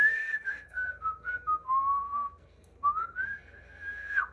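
A man blowing through pursed lips on a hot forkful of food to cool it, the breath whistling: one long breathy whistle that steps down in pitch, then after a short pause a second that rises and ends with a quick drop.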